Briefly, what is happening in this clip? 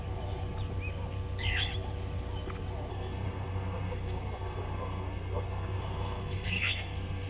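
Wild birds calling over a steady electrical hum.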